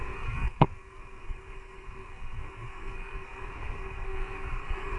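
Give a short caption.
Steady radio-like static hiss in a narrow band, with a faint steady hum tone underneath.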